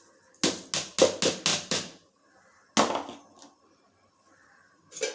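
Soaked basmati rice slid out of a plastic bowl into an aluminium pressure cooker of stock with a brief soft hiss, then a quick run of about six sharp taps as the bowl is knocked against the cooker to empty it, followed by two more single knocks.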